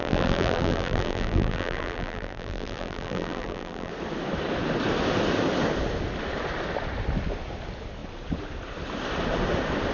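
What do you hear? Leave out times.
Sea waves surging and breaking on the shore.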